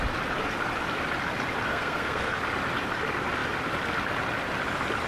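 Small backyard pond waterfall trickling and splashing steadily and faintly.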